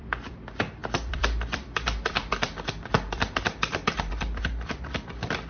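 A tarot deck being shuffled by hand: a rapid run of sharp card clicks and flicks for about five seconds, stopping a little before the end.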